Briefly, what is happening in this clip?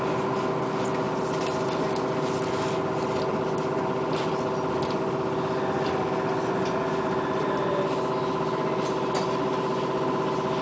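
Inside a moving Bogdan trolleybus: a steady electric whine made of several constant tones over the rumble of the ride, with scattered light clicks and rattles.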